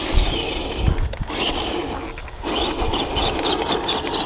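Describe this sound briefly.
Footsteps crunching on sandy gravel, with rubbing and knocks from the handheld camera and a few thumps.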